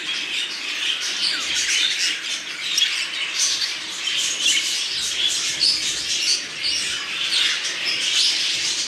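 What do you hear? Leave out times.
A roomful of budgerigars chattering and chirping together: a dense, unbroken warbling twitter with many overlapping calls.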